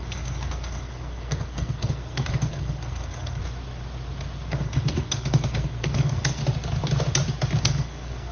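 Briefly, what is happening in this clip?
Typing on a computer keyboard.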